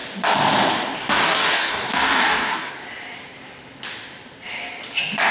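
A child jumping rope on a wooden floor as a beginner: a skipping rope slaps the floor and her feet land in separate thuds, three about a second apart, then a pause, then two quick ones near the end, each ringing briefly in the room.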